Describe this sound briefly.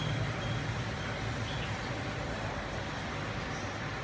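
Steady street traffic noise: a continuous low rumble of passing motor vehicles, with voices mixed in.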